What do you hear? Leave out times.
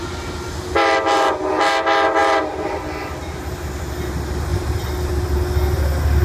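Multi-chime air horn of a Metro-North GE Genesis diesel locomotive.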